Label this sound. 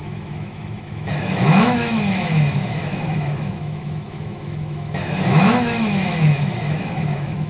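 car engine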